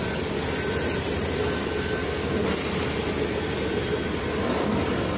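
Shopping cart wheels rolling across a hard store floor, a steady low rumble and rattle over store background noise, with one brief faint high beep about two and a half seconds in.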